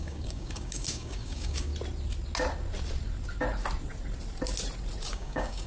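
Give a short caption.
Hand-cranked areca nut peeler cracking and stripping areca nut husks: a steady run of irregular sharp clicks and cracks as the nuts are ground through the mechanism.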